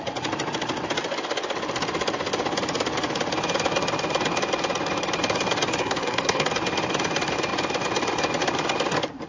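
Juki computerized home sewing machine stitching a buttonhole with its buttonhole foot: a fast, even run of needle strokes at a steady speed that stops suddenly near the end.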